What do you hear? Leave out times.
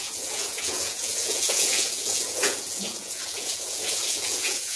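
Handheld shower head spraying water over hair and body and splashing onto the floor: a steady hiss with irregular spatters.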